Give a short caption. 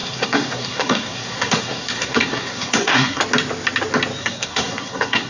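Shop press being worked to push a new ball bearing down onto a lathe headstock gear shaft.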